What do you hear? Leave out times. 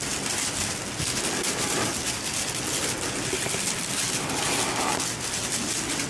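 Kittens scuffling and pouncing on a fabric blanket at a feather toy: soft rustling and patter, with a few sharp clicks.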